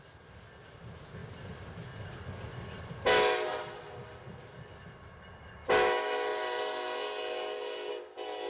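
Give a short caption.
Diesel freight locomotive's air horn sounding as the train approaches.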